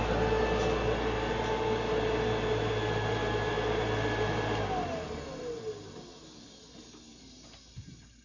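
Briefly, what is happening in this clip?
Bissell BGCC28 wide-area commercial vacuum, a fan-first machine, running steadily as it is pushed and pulled over carpet, with a low hum and a few steady motor tones.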